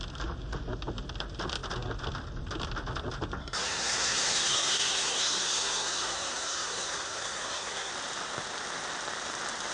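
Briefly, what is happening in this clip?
Steady heavy rain hissing and pattering on surfaces, heard across several cut-together shots.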